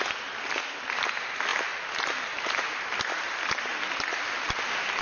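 Audience applauding steadily. Near the end, one clapper close by stands out at about two claps a second.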